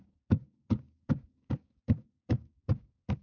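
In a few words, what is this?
whisk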